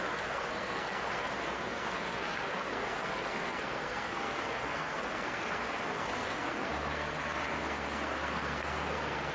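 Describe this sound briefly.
Shallow river rushing steadily over rocks and riffles, an even, unbroken water noise.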